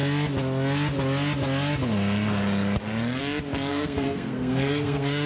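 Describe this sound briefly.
Holden VS Commodore ute doing a burnout, its engine held at high revs while the rear tyres spin and squeal on the pad.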